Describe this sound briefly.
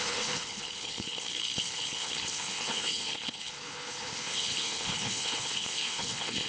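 Angle grinder's cutting disc grinding through steel wire rigging cable over a steady motor whine.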